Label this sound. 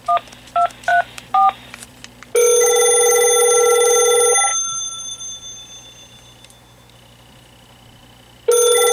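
telephone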